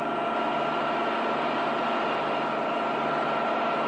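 Old Peterbilt truck's engine idling, a steady drone that holds one pitch without revving.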